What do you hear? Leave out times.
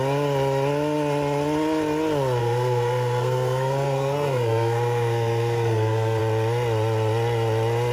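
Gas chainsaw cutting into the base of a eucalyptus trunk at full throttle, its engine note wavering slightly under the load of the cut.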